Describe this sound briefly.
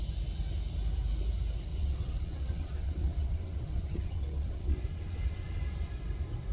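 Outdoor ambience of insects trilling steadily at a high pitch, over a low rumble.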